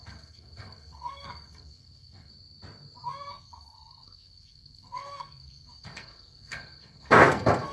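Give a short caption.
A mongoose chewing and tearing at a dove carcass, with many small crunching clicks.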